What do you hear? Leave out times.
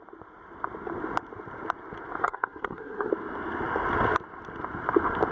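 Underwater noise picked up by the camera.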